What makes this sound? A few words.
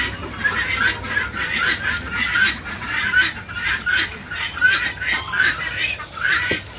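poultry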